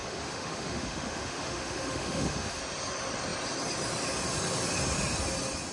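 CRH3C high-speed train pulling in along the platform: a steady rush of running and wheel noise with a faint steady whine, growing a little louder toward the end.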